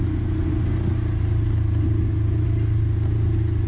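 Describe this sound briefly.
Side-by-side UTV's engine running steadily as it drives along a dirt trail, heard from inside the cab.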